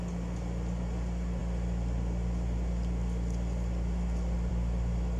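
Steady low machine hum with a constant hiss, like a room appliance running, with a few faint light clicks from the plastic and metal parts of a spinning reel being handled.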